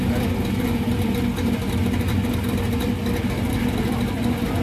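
Small-block V8 in an old Chevrolet pickup idling steadily.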